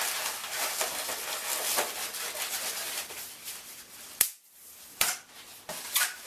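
Latex modelling balloons squeaking and rubbing against each other as a 160 balloon is twisted and wrapped around a balloon turtle. A little over halfway through comes a sharp snap, the loudest sound, and two smaller snaps follow.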